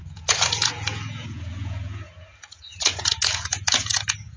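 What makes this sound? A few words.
plastic bag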